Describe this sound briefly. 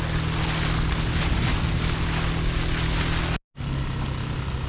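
Small Mercury tiller outboard motor on an inflatable dinghy: wind and lapping water with a few small knocks while the motor is handled.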